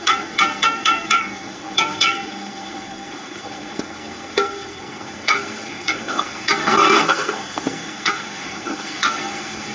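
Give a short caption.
Metal ladle clinking and scraping against a hammered metal pot while stirring minced meat frying in oil, over a faint sizzle.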